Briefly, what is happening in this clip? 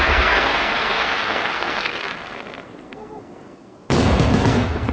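Aerial fireworks.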